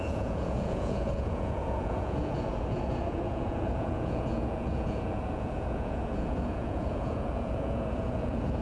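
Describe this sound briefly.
Shinkansen 300 series train rolling slowly past as it pulls into the platform: a steady rumble of wheels and running gear with a steady tone running over it.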